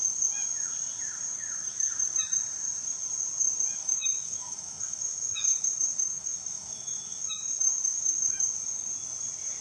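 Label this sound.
bird-of-paradise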